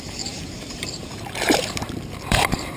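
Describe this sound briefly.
Spinning rod and reel being handled from a kayak while a small fish is hooked and reeled in.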